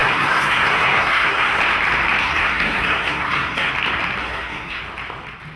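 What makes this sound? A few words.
applause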